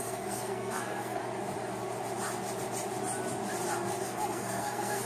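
A small paint roller rolling red ink back and forth over a manhole cover, a soft repeated rubbing with each stroke, over a steady hum.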